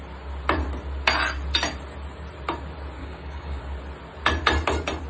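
Metal spoon clinking and scraping against a pan while stirring pieces of mutton in masala, in scattered knocks that bunch up about half a second in and again near the end. A steady low sizzle from the simmering pan runs underneath.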